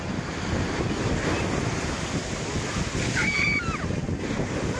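Ocean surf breaking and washing up the shore, with wind buffeting the microphone. A short high-pitched voice calls out a little past halfway.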